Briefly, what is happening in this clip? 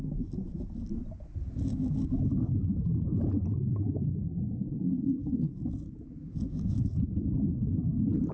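Underwater noise on a diver's camera: a continuous low rumble of moving water and exhaled air bubbles.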